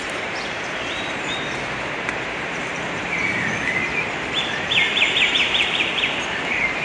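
Steady rush of a shallow river flowing over stones. A small bird calls several times in the middle, including a quick run of about eight high notes.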